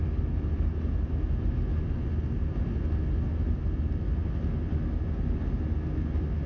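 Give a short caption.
Airbus A321 jet engines heard inside the cabin during the initial climb after takeoff.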